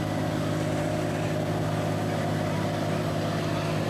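An engine running steadily at one unchanging pitch, a low even drone.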